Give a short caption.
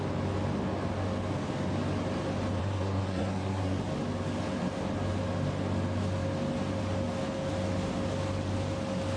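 Sightseeing river boat's engine running steadily at cruising speed: a deep hum that pulses evenly, with a steady whine above it, over the rushing churn of the wake behind the stern.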